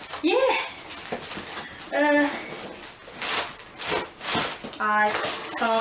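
Plastic packaging rustling and crinkling as scooter bars are unwrapped by hand. Three short voiced sounds come in between.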